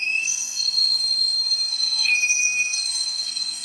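Camote (sweet potato) vendor's cart steam whistle: it starts suddenly and rises slightly in pitch, then holds a loud, shrill note of several high tones sounding together.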